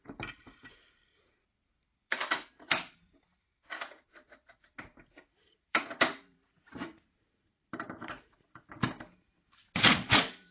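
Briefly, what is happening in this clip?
Irregular metal clanks and clinks of steel suspension parts being handled and set down: the spindle, bearing retainer and backing plate of a Corvette rear trailing arm on a steel workbench.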